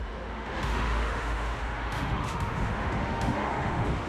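Steady rushing road-traffic noise, with a low rumble in the first couple of seconds and a few faint clicks.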